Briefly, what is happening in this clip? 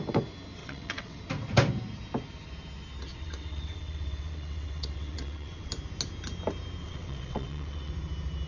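Kitchen clatter.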